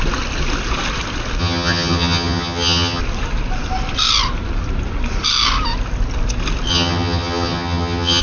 Haldenstrasse, Luzern, Schweiz - Seepromenade Vierwaldstättersee Luzern
Sunday Morning, Vierwaldstättersee Promenade